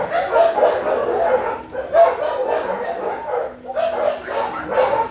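Shelter dogs in a kennel row barking, with a near-continuous din of overlapping barks and yips that dips only briefly about one and a half seconds in and again near the end.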